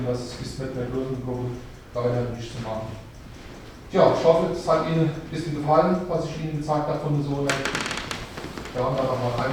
niederheimbach: burg sooneck - sooneck castle tour 4
guided tour through sooneck castle (4), visitors gliding on overshoes to the next room, guide continues the tour
the city, the country & me: october 17, 2010